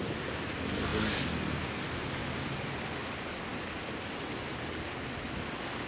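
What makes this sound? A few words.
wind noise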